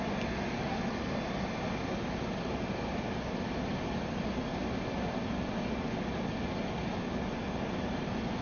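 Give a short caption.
Fire engine's diesel engine running steadily at idle, with a low hum throughout.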